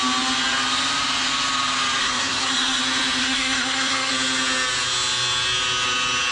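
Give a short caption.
Angle grinder with a cutoff wheel cutting through metal: a steady high motor whine over the hiss of the wheel in the metal.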